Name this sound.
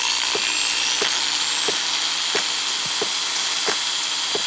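drill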